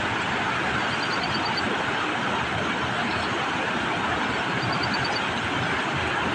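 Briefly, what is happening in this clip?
Water pouring through two opened dam spillway gates and churning in the river below: a loud, steady roar.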